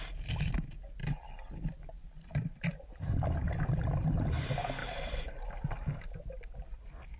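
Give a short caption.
Scuba diver breathing through a regulator, recorded underwater.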